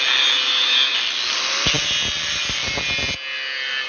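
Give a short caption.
Angle grinder cutting W2 high-carbon steel bar along a blade outline: the disc grinds through the metal with a hiss over a steady motor whine that rises and sags back as the cut bites and eases. The sound comes in several stretches separated by sudden breaks.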